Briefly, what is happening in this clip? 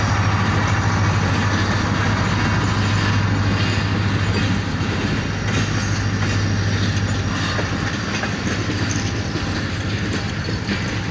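Diesel-hauled passenger train passing close by.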